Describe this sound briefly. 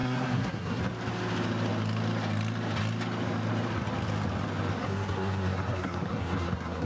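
Farmall H tractor's four-cylinder engine running while the tractor is driven, with a steady exhaust note.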